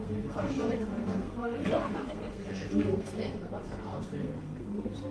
Frühstücks-Speisesaal des Kolping-Hauses der Donau- Universität, ein Stück für Perkussion & Stimmen
Donau-Universität Krems, Krems an der Donau, Austria, 27 January 2013, ~08:00